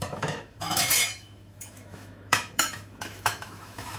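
Metal spatula scraping across a white enamel baking tray as it is worked under a slice of pizza, twice in the first second and a half, then several sharp clicks and taps of metal utensils on the tray.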